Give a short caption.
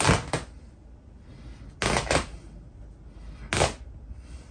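Handfuls of polyester fiberfill stuffing being torn out of a large plush toy.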